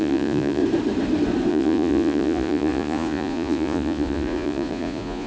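Large-scale garden railway train, two Bachmann Spectrum K-27 model steam locomotives hauling stock cars, running along the track out of sight. Its steady rumble slowly fades as it moves away.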